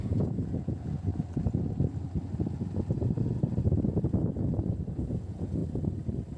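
Wind buffeting the microphone while moving along in an open vehicle: a gusty low rumble that keeps rising and falling.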